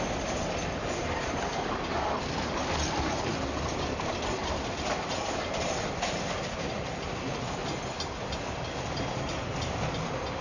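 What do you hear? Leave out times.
Container wagons of a freight train rolling past close by, their wheels clattering steadily over the rail joints, with occasional thin high wheel squeals on the curve.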